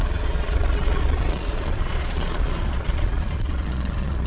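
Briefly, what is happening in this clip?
Modified Mahindra jeep's engine running steadily under load as it crawls off-road through a deep dip in the track.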